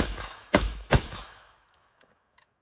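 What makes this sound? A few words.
rifle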